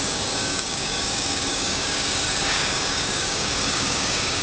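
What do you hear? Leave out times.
Steady machine-shop hum and hiss, with a few light metal clicks from the welding fixture being handled.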